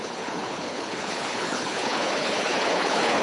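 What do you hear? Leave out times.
Ocean surf: waves breaking and washing up the beach.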